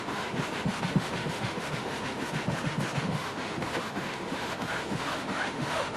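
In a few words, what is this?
cloth rubbing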